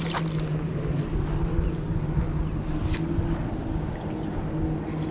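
A motor running at a steady hum, with wind rumbling on the microphone and a few sharp clicks.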